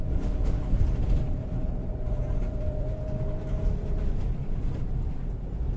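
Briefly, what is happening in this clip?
Scania L94UB Wright Solar single-deck bus heard from inside the passenger saloon while on the move: its rear-mounted nine-litre five-cylinder diesel and drivetrain running steadily with a deep rumble.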